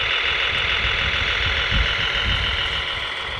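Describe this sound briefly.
Radio-controlled scale construction models running: a steady, high, buzzing engine-like drone and motor whine with little low end.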